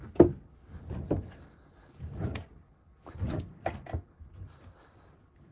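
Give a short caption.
Washing machine being loaded and handled: irregular rustles and knocks.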